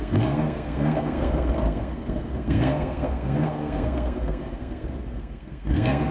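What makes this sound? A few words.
car exhaust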